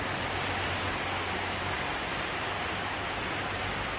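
A steady, even rushing hiss with a faint low hum underneath, unchanging throughout.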